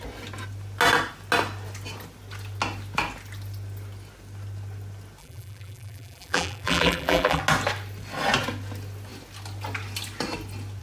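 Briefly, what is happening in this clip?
Scattered clinks, knocks and scrapes of a metal utensil against a pot and a metal roasting tray as cooked meat is lifted out of the pot.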